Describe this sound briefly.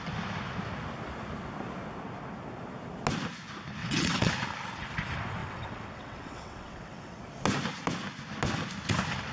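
Aerial firework shells bursting: a series of sharp bangs, some single and some in quick runs of two or three.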